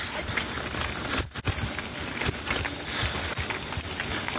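Mountain bike rolling fast over a dirt singletrack: tyres on dirt and leaves with irregular knocks and rattles from the bike over bumps and roots, loudest in a clatter about one and a half seconds in.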